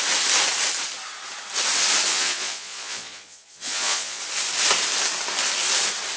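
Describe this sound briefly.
Clear plastic stretch wrap and bubble wrap crinkling and rustling as it is pulled and bunched off a box, in several long stretches with short pauses between.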